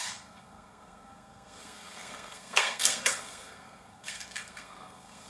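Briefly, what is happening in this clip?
A BSA Lightning SE air rifle firing a single shot.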